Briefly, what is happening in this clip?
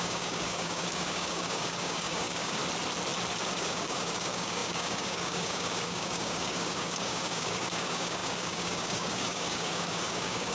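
Steady rain falling: an even, unbroken hiss of rain with a few scattered drop ticks and a faint steady low tone underneath.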